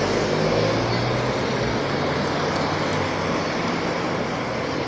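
Convoy vehicles driving past: a motor vehicle's engine hum that fades over the first couple of seconds, then a team car going by, under an even rush of road noise that slowly drops away.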